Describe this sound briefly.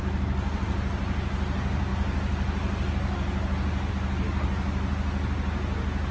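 Heavy rain falling on a metal market roof.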